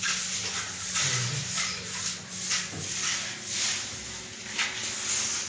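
Soft, irregular scuffing and rustling, about every half second, over a faint steady low hum.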